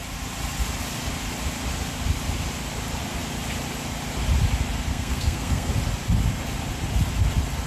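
Wind buffeting the microphone: an irregular low rumble that swells in gusts and is strongest in the last second and a half.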